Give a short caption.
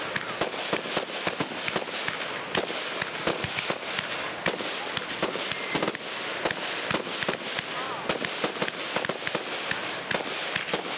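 Professional aerial fireworks shells bursting in a rapid, continuous barrage: a dense stream of loud bangs with no let-up.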